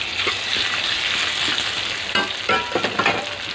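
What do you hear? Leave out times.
Garlic and rice sizzling in hot oil in a metal wok while a slotted metal spatula stirs and scrapes, with sharp clinks of the spatula against the pan.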